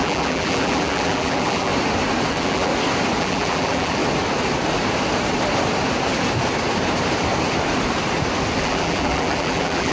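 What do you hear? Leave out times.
Pan of rasgullas cooking in boiling sugar syrup on the stove, a steady hiss.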